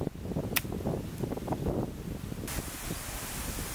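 A golf iron strikes the ball once, a sharp click just under a second in, as a pitch shot is played. Wind rumbles on the microphone.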